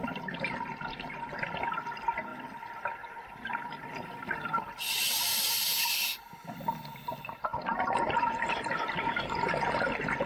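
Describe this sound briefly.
Scuba diver breathing through a regulator underwater.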